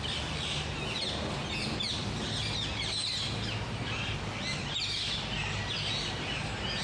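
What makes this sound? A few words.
birds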